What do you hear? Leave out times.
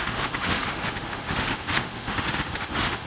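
Wind buffeting the microphone over a motorboat's outboard motor running steadily at speed and the rush of its churning wake. A faint steady whine sits under the gusting noise.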